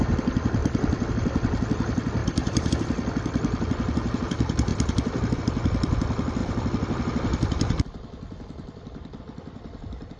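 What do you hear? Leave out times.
Long-tail boat engine (long-shaft outboard) running at a steady speed with a rapid, even putter as it drives the boat along.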